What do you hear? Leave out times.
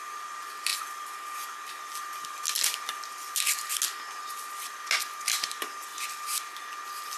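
Ripe bananas being peeled by hand: scattered short tearing and snapping sounds of the skins coming off.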